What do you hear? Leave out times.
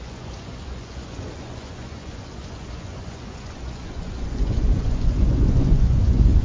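Steady rain with rumbles of thunder.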